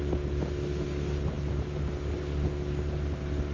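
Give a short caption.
A boat engine running steadily at speed on a river.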